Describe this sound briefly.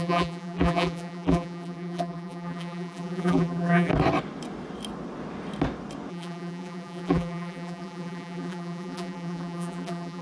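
Hands working thread and bobbin at a fly-tying vise close to the microphone.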